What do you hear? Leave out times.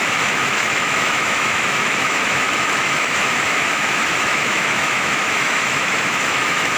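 Heavy rain pouring down steadily, a dense unbroken hiss of water falling on roofs and pavement.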